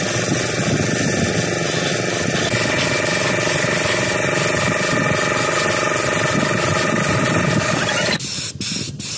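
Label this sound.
spray gun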